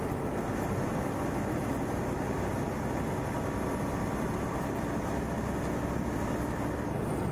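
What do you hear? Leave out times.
Semi truck on the road: steady engine drone and road noise heard from the cab while driving.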